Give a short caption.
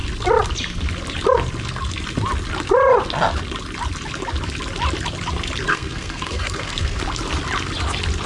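White domestic ducks quacking in short single calls.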